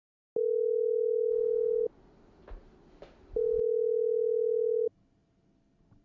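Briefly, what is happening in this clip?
Telephone ringback tone from a mobile phone while a call rings out.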